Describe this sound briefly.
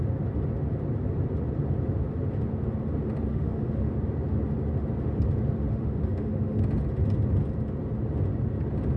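Steady road noise and engine drone heard inside a car's cabin while cruising on a highway, a constant low rumble with no distinct events.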